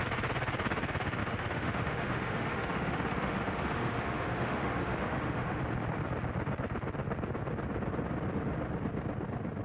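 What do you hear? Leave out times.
Dense, crackling noise with a low steady hum underneath.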